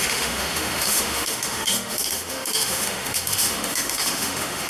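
A metal spoon clinking and scraping against a bowl in about eight scattered taps as diced carrots are scraped out into a mixing bowl.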